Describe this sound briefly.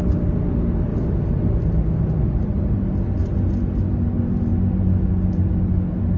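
Steady low hum of workshop machinery with a couple of sharp knocks and a few short high beeps.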